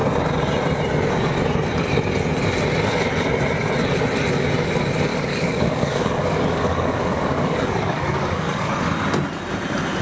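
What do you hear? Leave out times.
Handheld butane kitchen torch flame hissing steadily while it browns the cheese topping on grilled lobster.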